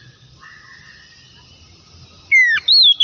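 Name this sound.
magpie-robin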